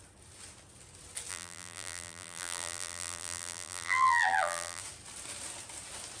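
Tissue paper rustling and crinkling as it is pulled back inside a shoebox. About four seconds in there is a brief, high-pitched falling vocal sound.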